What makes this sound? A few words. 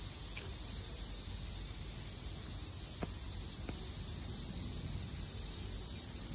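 crow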